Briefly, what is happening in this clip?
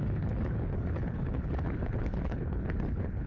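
Wind rushing over a hang glider's wing-mounted camera microphone in flight, a loud, deep rumble of airflow.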